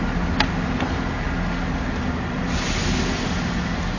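Class 37 diesel-electric locomotive's English Electric 12-cylinder engine working under power as it pulls a train away, a steady low throb. A sharp click comes about half a second in, and a hiss joins a little before three seconds in.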